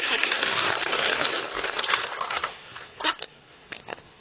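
Green mussels in their shells poured into an empty metal wok, the shells clattering and rattling against the metal for about two and a half seconds, then a few separate clicks as the last ones drop and settle.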